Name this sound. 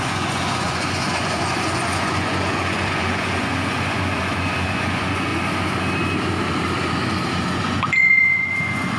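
combine harvester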